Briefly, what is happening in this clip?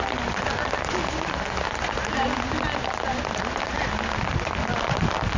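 Rain pattering: a dense, irregular run of small taps.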